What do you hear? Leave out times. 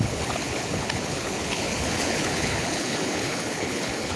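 Sea surf washing steadily, with a few sharp taps scattered through it.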